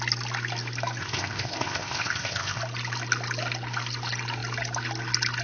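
Water trickling over the surface of a Miller table during a gold clean-up, with a steady low hum underneath.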